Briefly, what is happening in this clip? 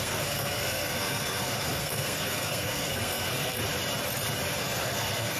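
Electric hand mixer running steadily, its beaters whisking eggs in a glass bowl, with a few sharp clicks where the beaters strike the bowl.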